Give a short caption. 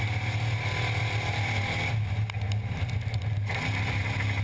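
Pure Stock race car's engine running hard at racing speed, loud and steady, heard from inside the cockpit. The engine note dips briefly a few times as the throttle is lifted for the turns.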